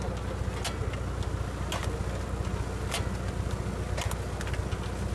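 Tractor engine running steadily as it pulls a two-row Checchi & Magli Wolf transplanter, with sharp regular clicks about once a second from the planter as it sets seedlings into plastic mulch.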